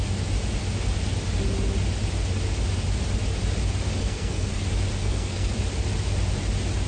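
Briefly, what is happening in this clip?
Steady road and engine drone inside a moving vehicle's cab.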